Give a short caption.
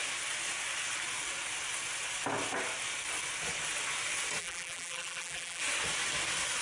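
Shrimp and vegetables sizzling in a hot wok as they are stir-fried, a steady hiss with a spatula scraping and clacking against the pan.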